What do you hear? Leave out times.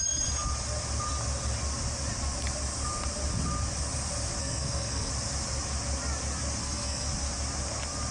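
Diesel railcars idling at a station: a steady low engine rumble with a regular throb.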